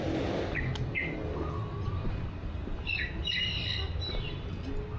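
Small birds chirping in short calls: a couple of quick chirps about a second in, then a busier cluster of chirps around three seconds in.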